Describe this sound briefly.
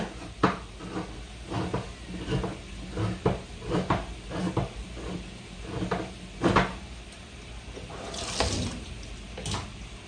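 Kitchen dishes, pots and cutlery clattering and clinking in irregular knocks, with a few short rushes of water, as from a tap.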